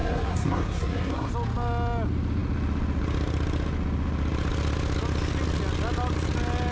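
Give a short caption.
V-twin cruiser motorcycle engine running steadily at road speed, heard from on the bike.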